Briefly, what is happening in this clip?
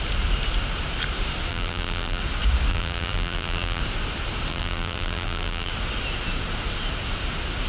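Steady outdoor background hiss.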